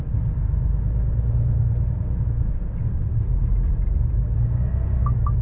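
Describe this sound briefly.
Lorry's diesel engine and road noise heard inside the cab while driving.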